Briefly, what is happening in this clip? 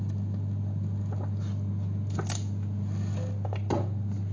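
A steady low hum.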